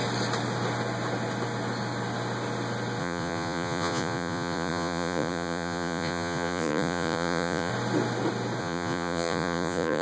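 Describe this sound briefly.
A steady low electrical hum with a few isolated light clicks.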